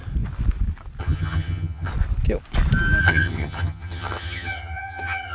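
Wooden field gate swung open, its hinge giving a squeal about a second long near the end, falling slightly in pitch, over wind rumble on the microphone.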